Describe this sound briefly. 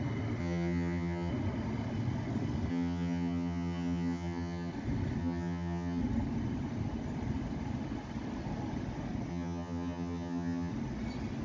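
Midland Metro CAF Urbos tram pulling into a stop and standing there, with a steady low rumble and hum from the tram.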